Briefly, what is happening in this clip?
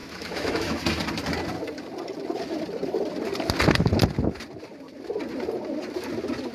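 Many domestic pigeons cooing together without a break, a dense overlapping murmur of low calls. A few short thumps cut through it.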